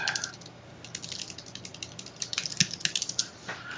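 Typing on a computer keyboard: a string of quick, light keystroke clicks, thickest in the middle and stopping shortly before the end.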